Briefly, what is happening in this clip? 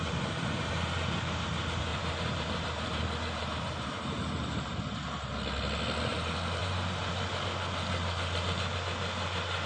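Crawler bulldozer's diesel engine running under work, a steady low drone whose pitch steps up and down a few times as the engine speed changes.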